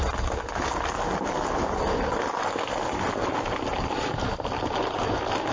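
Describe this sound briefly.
Plastic bags and dumpster trash rustling and crinkling as they are pushed aside and handled, with many small knocks and crackles.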